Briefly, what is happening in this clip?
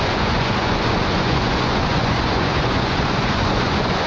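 Steady rushing wind noise on the microphone of a camera mounted on the roof of a truck driving at highway speed, mixed with the hiss of tyres on a wet road.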